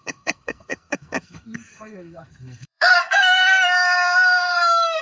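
A rooster crowing once: a single long call of about two seconds that starts about three seconds in and cuts off sharply.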